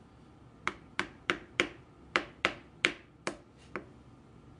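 Light tapping with a wooden tool on the Linotype knife block's metal extension arm, driving the snug-fitting part into its seat. About nine sharp taps, a few per second, starting about a second in and stopping near four seconds.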